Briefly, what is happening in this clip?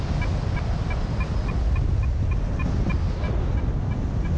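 XC Tracer Maxx variometer beeping in quick, evenly spaced short pulses, the climb tone for rising air.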